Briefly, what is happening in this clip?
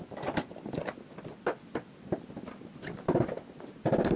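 Hand tools at work on a motorcycle wheel: a socket ratchet clicks in quick, even runs, with knocks, clinks and scrapes of tools and parts in between.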